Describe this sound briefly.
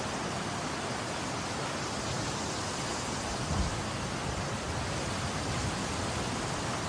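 Winter snowstorm: a steady hiss of wind and driving snow.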